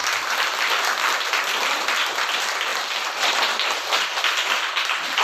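A class of schoolchildren applauding: many small hands clapping in a dense, steady patter.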